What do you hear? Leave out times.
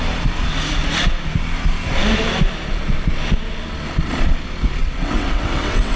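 Yamaha YZ250F single-cylinder four-stroke motocross engine revving up and down as the bike is ridden hard over dirt, with frequent knocks and rattles from the bike and camera mount.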